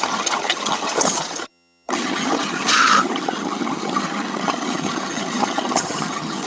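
Geyser-basin hot spring vent gurgling and hissing steam: a steady rush with scattered small splashes. The sound drops out for a moment about one and a half seconds in, and a short louder hiss comes about a second later.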